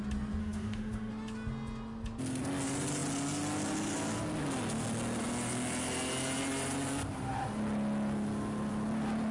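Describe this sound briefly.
BMW E30 race cars' inline-six engines running hard on track, the pitch climbing and stepping with gear changes, with tyres squealing and skidding in the corners. The sound changes abruptly several times where the footage cuts from one car to another.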